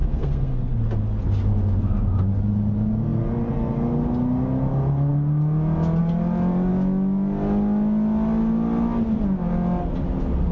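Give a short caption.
Peugeot 206 S16's two-litre 16-valve four-cylinder engine heard from inside the cabin while lapping a circuit. The revs climb hard under acceleration, drop off sharply into braking and corners, and hold steady in between, with road and wind noise underneath.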